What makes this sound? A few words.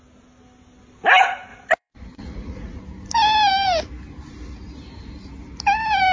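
dog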